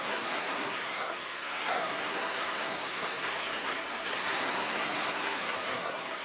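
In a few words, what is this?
ocean waves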